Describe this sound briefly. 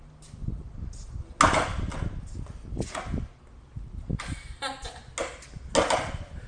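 Skateboard wheels rolling over a concrete floor, with several sharp clacks of the board.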